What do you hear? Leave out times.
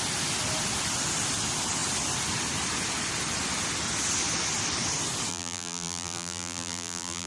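Muddy floodwater surging over a waterfall in a flash flood: a steady, heavy rushing noise of water.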